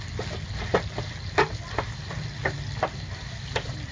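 Metal spatula knocking and scraping against a frying pan while tofu pieces are stir-fried in a little hot oil: about two sharp clinks a second, irregular, over a faint sizzle and a steady low hum.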